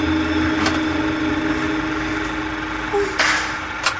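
A steady low electrical hum with one sustained tone, fading slightly, and a short hissing burst about three and a half seconds in.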